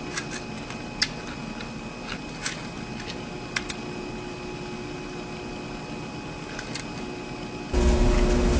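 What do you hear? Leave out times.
Small plastic clicks of pluggable green screw-terminal blocks being pulled from and handled on a PLC I/O module.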